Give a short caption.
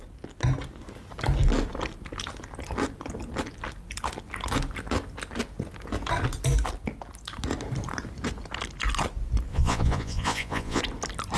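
Mouth sounds of eating: chewing, with many crisp crunches as a mouthful of fresh raw-vegetable salad is bitten and chewed.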